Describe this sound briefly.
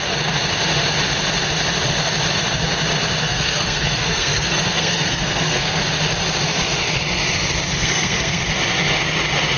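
Northrop F-5E Tiger II jets running their engines at idle while parked: a steady, loud jet whine with high, even tones over a low hum.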